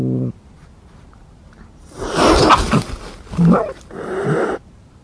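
Cat's threat sounds: a low, steady growl for about a second, then harsh hissing and spitting snarls with a short yowl. This is a cat's defensive warning toward a fox.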